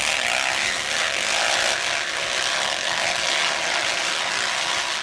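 Engines of several off-road dirt bikes racing together at high revs, a loud, steady, dense drone.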